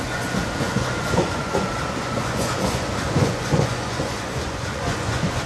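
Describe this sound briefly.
Running noise of a passenger coach hauled by a WDM3D diesel locomotive: a steady low rumble with wheels clattering over rail joints.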